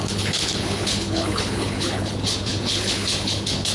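Small dogs taking and eating crunchy treats: quick, irregular small clicks and crunches, over a steady low hum.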